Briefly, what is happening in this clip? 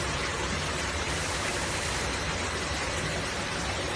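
Wastewater sludge dewatering machine running: a steady, unbroken rush of water splashing through it, with a low steady hum underneath.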